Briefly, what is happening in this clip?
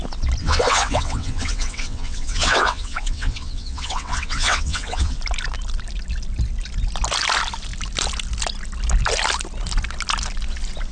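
Muddy water splashing, sloshing and trickling.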